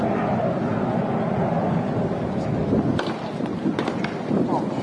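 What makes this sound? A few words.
tennis ball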